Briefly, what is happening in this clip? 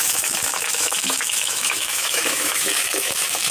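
Potato wedges frying in hot oil in a metal kadai, a steady loud sizzle, with the metal spatula scraping and clicking against the pan as they are stirred.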